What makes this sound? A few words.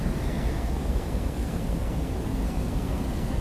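bird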